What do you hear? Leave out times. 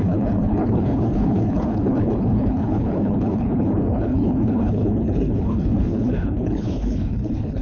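Loud steady roar inside a Boeing 737NG's cabin as the jet rolls along the runway after landing.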